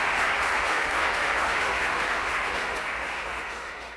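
Audience applauding at the end of a lecture; the clapping holds steady for about three seconds, then fades out over the last two.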